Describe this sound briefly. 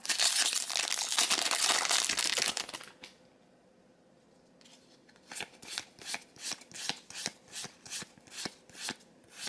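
A Magic.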